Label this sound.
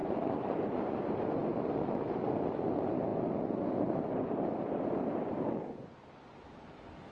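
wind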